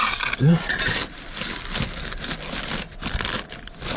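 Plastic bag of dry hydraulic-plug cement powder crinkling and rustling as it is handled and opened, with one sharp click about halfway.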